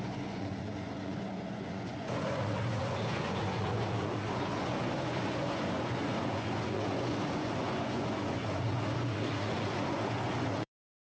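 Large drum wood chipper (ROTEX MASTER YMPJ-2113, 315 kW) running under test, a dense steady machine noise with a low hum. It gets louder about two seconds in, then cuts off abruptly near the end.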